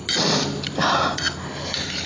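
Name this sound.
sniffing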